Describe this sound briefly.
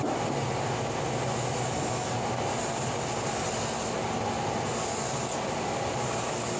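TIG welding arc hissing in repeated short bursts, struck and broken again and again while joining a motorcycle exhaust pipe, over the steady hum of the welding machine.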